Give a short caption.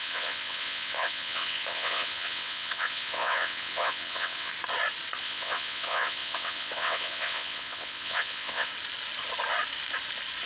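Garlic, shallots and chili sizzling in hot oil in a square pan.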